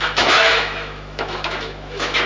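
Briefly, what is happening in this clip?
Table football (foosball) table knocking: a handful of separate sharp clacks from the rods and ball.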